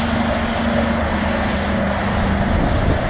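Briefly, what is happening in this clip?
Wind rumbling on the microphone, with the hum of an Ehang Ghost quadcopter's propellers as it flies away.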